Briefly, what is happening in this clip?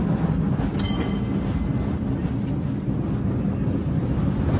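San Francisco cable car running along its track.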